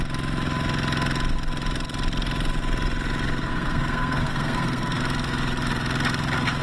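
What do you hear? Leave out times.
Single-cylinder diesel engine of a Kubota walking tractor running with a knocking diesel chug while hauling a trailer of rice sacks.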